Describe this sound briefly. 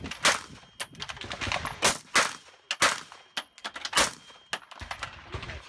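Suppressed rifles firing on a range.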